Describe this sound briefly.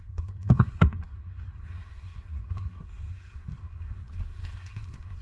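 Crusty loaf being broken apart and cut with a knife on a wooden board.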